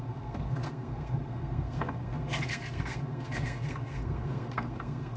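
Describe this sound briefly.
Hands handling small plastic toy figures and a little cloth backpack on a tabletop: rustling, rubbing and light clicks that come in two spells, over a steady low hum.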